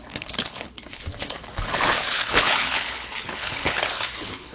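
Trading-card packaging, foil wrappers and cardboard, handled and crumpled: scattered clicks and rustles, then a louder spell of crinkling and tearing in the middle.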